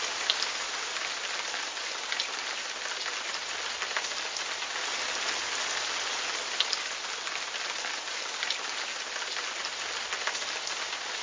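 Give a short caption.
Steady rain falling, an even hiss with scattered drops ticking.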